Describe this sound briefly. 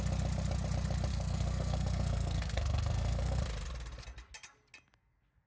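1955 Allis-Chalmers B tractor's four-cylinder engine running steadily.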